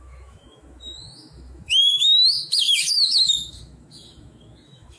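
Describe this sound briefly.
Oriental magpie-robin singing.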